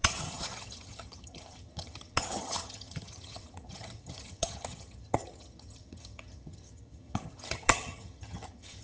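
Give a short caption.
A spoon mixing raw ground pork filling with chopped onion in a stainless steel bowl: wet, sticky mixing with irregular clicks and scrapes of the spoon against the metal.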